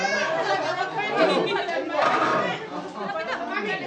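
Chatter: several people talking at once, voices overlapping.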